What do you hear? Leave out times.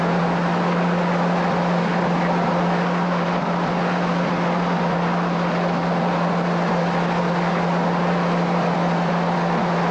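Kawasaki SX-R 1500 stand-up jet ski's four-stroke four-cylinder engine running at a steady high speed over a steady rushing noise.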